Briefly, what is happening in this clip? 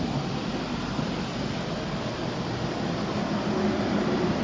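Okayama Electric Railway street tram running on its rails, with steady rolling noise.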